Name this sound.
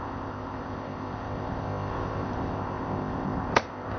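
plastic trim clip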